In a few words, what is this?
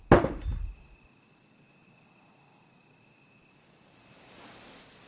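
cicada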